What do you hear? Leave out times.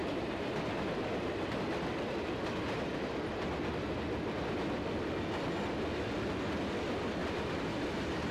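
A train's cars rolling past close by, a loud, steady rumble and rattle of wheels on the rails that goes on without a break.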